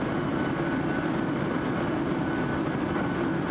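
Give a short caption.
Steady cabin roar inside a Boeing 737-800 in the climb after takeoff: its CFM56-7B turbofans at climb power and air rushing past the fuselage, heard from a window seat over the wing, with a faint steady whine running through it.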